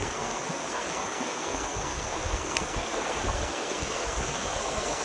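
Shallow river riffle rushing steadily, a continuous wash of water noise with an uneven low rumble underneath.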